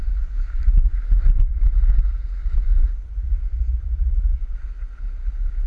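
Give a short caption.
Wind buffeting a head-mounted camera's microphone, a steady low rumble.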